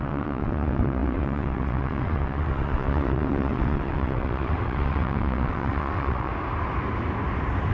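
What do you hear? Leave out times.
Jet airliner engines running at low taxi power.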